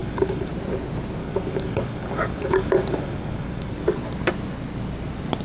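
Plastic Lego bricks clicking and tapping as they are handled: a few scattered clicks, the sharpest about one and a half and two and a half seconds in.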